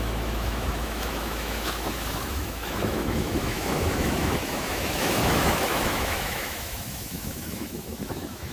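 Ocean surf washing up the beach in shallow water, with wind noise on the microphone; a wave swells to its loudest about four and a half seconds in and then draws back, quieter.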